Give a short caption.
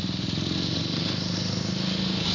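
Motorcycle engine running steadily while riding, heard from on the bike, with wind and road noise.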